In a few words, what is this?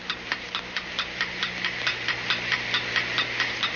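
clock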